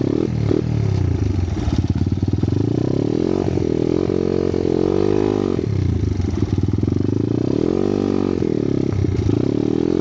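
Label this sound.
motorcycle engine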